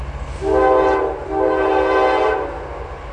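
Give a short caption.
Diesel freight locomotive air horn blowing for a grade crossing.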